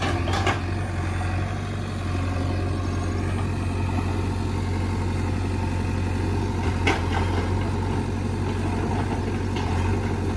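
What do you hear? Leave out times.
JCB backhoe loader's diesel engine running steadily as the backhoe arm digs into rock and earth.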